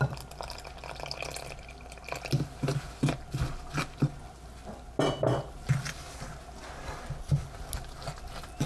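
Cornbread batter being stirred in a stoneware mixing bowl as milk is worked into the cornmeal, with scattered light clicks and knocks of the utensil against the bowl; the loudest knock comes about five seconds in.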